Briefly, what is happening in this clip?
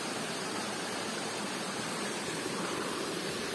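A shallow, rocky stream of water rushing steadily over the stones.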